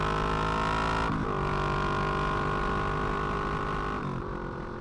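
Kawasaki ER-6f's parallel-twin engine running with its exhaust silencer removed, a loud open-pipe drone while cruising. The note dips briefly about a second in and picks up again, then fades toward the end.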